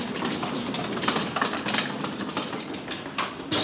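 Wire-frame laundry cart rolling along a hard floor, rattling and clattering continuously, with a louder knock near the end.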